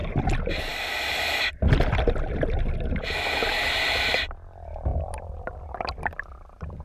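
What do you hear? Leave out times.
A scuba diver's breathing heard underwater: bubbles rush out of the regulator on each exhale.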